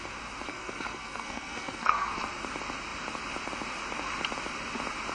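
Steady background hiss with light crackling, the noise floor of a recorded lecture, with one brief louder noise about one and a half seconds in.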